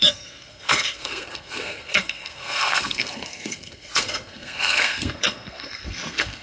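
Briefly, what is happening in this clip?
A long-handled metal digging tool strikes and scrapes through gravel and stones.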